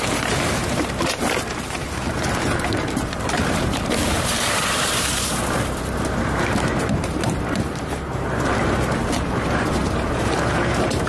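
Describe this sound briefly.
Concrete roof-pour work noise: a motor running steadily under scattered sharp knocks and scrapes of tools and a wheelbarrow on wet concrete and rebar.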